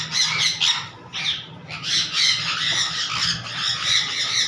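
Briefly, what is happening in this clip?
Several sun conures screeching: harsh, shrill squawks in rapid, overlapping runs, with a few short lulls.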